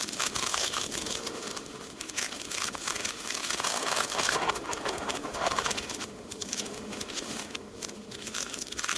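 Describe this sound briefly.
Twin-shaft shredder's cutter discs crushing and cracking plastic surprise-egg capsules and their wrappers.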